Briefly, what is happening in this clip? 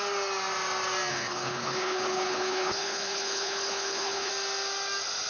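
Porter-Cable router running with a half-inch bit and cutting a dado in board, its pitch sagging slightly under load during the cut.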